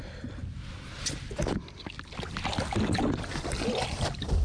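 Water splashing and slapping against a boat hull as a hooked cobia thrashes at the surface beside it, with scattered knocks and bumps.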